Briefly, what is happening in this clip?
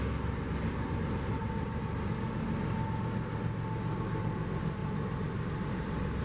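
Double-stack intermodal freight train passing close by: a loud, continuous noise of steel wheels running on the rails under the container well cars.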